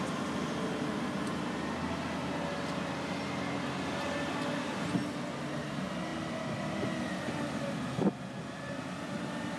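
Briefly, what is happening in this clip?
Heavy engine of a truck-mounted crane running steadily as the crane lowers a load of big sandbags, with a few sharp knocks scattered through.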